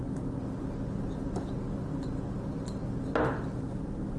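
Light clicks and taps of board-game pieces being handled on a table, with one sharp louder knock about three seconds in.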